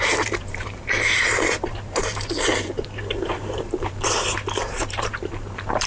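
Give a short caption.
Close-miked chewing and biting of braised, sauce-coated stuffed pork intestine: a run of irregular wet bites and chews, one after another, over a steady low hum.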